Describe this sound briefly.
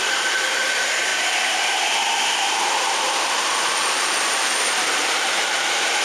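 E231-series electric commuter train at a station platform: a steady hiss.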